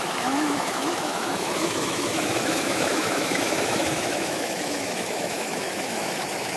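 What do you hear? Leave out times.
Small hillside stream splashing and trickling over a pile of rocks: a steady sound of running water.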